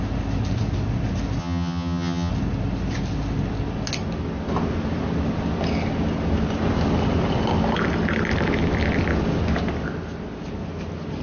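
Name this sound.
pouring water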